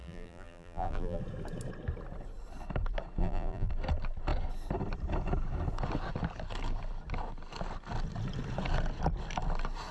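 Underwater sound picked up by a GoPro in its housing during a scuba dive: a muffled, uneven rumble and gurgle of water and bubbles with many small clicks, rising in loudness about a second in.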